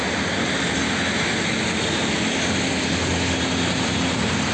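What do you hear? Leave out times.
Strong wind blowing over the microphone: a steady rushing noise with a low rumble.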